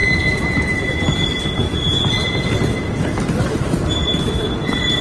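Montreal metro Azur train at the platform: high, thin whining tones that come and go over a steady low rumble.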